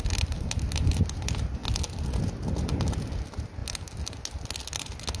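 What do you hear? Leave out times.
Small wood campfire crackling and popping, with wind rumbling on the microphone.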